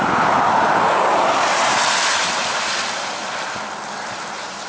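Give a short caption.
Vehicle tyres hissing through spray on a wet road as traffic passes close by.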